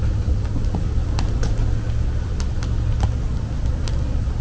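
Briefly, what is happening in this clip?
Wood fire in a fire pit crackling.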